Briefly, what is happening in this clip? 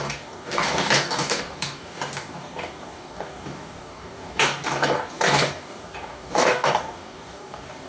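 Scattered clicks, taps and knocks of small makeup items being picked up and put down.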